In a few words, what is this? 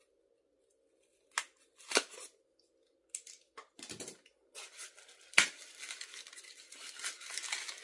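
wrapping paper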